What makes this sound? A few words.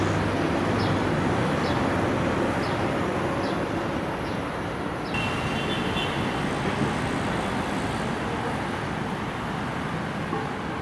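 traffic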